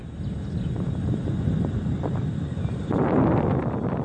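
Riding noise of an electric kick scooter on asphalt: a steady low rumble of tyres and wind on the microphone, which turns into a much louder rush of wind about three seconds in.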